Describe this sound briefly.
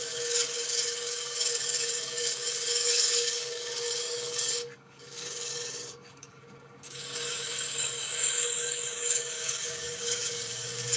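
Spindle gouge cutting a spinning tea tree (melaleuca) branch on a wood lathe: a steady hissing scrape of shavings peeling off, over a steady hum from the lathe.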